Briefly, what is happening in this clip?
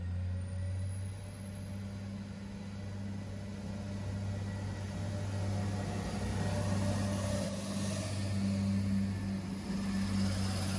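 Transport for Wales Class 175 diesel multiple unit running in on its Cummins diesel engines, the engine note growing louder as it draws alongside.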